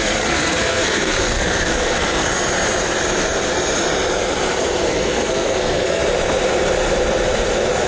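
Jet airliner's engines running, a steady even rushing noise with a faint high whine.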